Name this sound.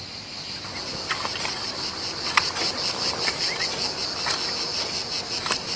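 insects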